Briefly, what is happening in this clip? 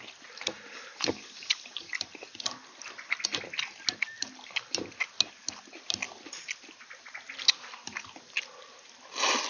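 Chopsticks clicking and scraping against stainless steel bowls, with chewing, as two people eat noodles.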